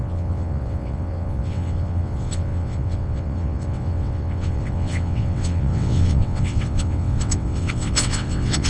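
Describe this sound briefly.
Sharp metallic clinks and clatters of tools and engine parts being handled on a diesel engine's top end, scattered through.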